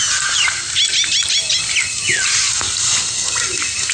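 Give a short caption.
Wet squelches and small splashes of hands groping through shallow mud and water in a rice paddy.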